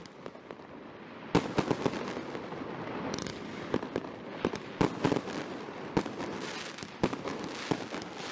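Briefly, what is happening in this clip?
Primed Pyrotechnics Glittering Prize A 56-shot firework cake firing: a fast, dense string of super loud shots and aerial bursts.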